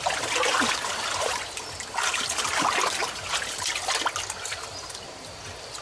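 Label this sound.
water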